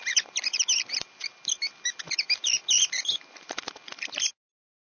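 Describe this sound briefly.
Foam packaging squeaking and rustling as it is handled.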